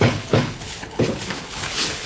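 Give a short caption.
Plastic bag, foam sheets and bubble wrap rustling and crinkling as they are pulled off and handled, in a series of short sharp crackles.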